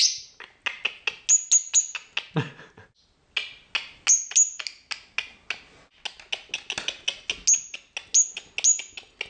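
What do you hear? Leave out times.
Masked lovebird calling: two longer calls.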